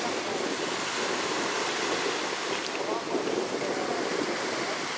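Small waves breaking on a sandy beach, with wind buffeting the microphone.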